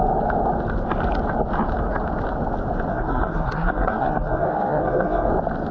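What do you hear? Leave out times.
Muffled underwater sound picked up by a submerged camera.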